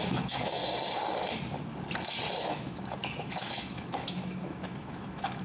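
Close-up slurping of noodles: one long slurp over the first second and a half, then several shorter slurps.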